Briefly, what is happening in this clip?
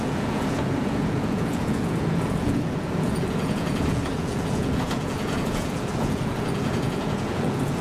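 City bus running, heard from inside the cabin: steady engine and road noise.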